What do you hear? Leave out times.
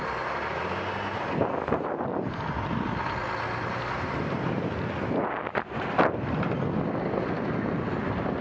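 Lorry diesel engines and tyres running close alongside, over steady traffic and road noise.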